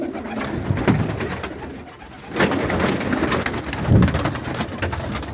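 Domestic racing pigeons cooing in their loft, with a low coo about three and a half seconds in, amid clicks and rustling from the birds moving about.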